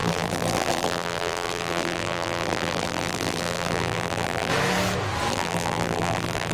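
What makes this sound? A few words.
car engine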